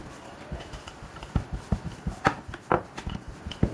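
Wooden rolling pin rolling out a stuffed paratha on a wooden rolling board, with irregular knocks and taps of the pin against the board that come more often and louder from about one and a half seconds in.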